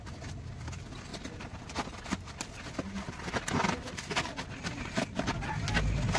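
Taped cardboard shipping box being torn open by hand: flaps pulled back with irregular crackles, rips and knocks of cardboard. A duller, low rumble comes about five and a half seconds in as the box is handled.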